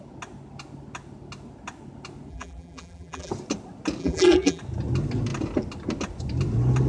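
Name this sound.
turn signal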